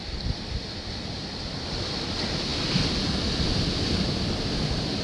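Ocean surf washing over the rocks, with wind buffeting the microphone; the surf swells louder about one and a half seconds in.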